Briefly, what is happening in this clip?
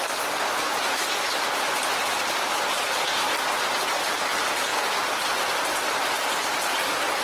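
Steady rain: a dense, even patter with scattered sharper drop ticks.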